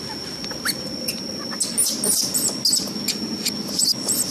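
Newborn baby macaque crying in short, high-pitched squeaks, several a second, starting about two seconds in, over a steady high-pitched whine.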